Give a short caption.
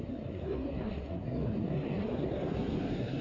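Steady low rushing of wind buffeting a body-worn action camera's microphone during a downhill ski run, mixed with skis sliding over packed snow.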